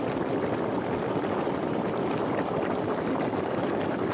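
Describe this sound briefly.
Close-up of a small geyser in a volcanic thermal spring: water bubbling rapidly and steadily, with a dense crackle of bursting bubbles.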